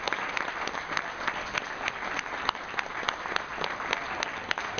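Audience applauding steadily after a piano performance, with one clapper close by standing out about three times a second.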